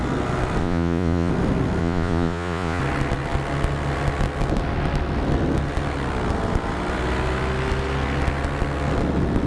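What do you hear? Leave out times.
Small motor of a camera-carrying model vehicle running hard, its pitch rising and falling again and again as it speeds up and slows, with scattered short knocks.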